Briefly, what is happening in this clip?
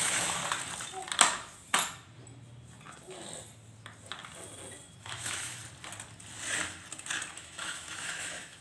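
Baby walker rolling on a hard floor: its small plastic wheels and metal frame clatter, with many sharp clicks and knocks as it moves and bumps.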